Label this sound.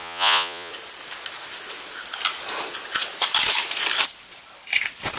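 masking tape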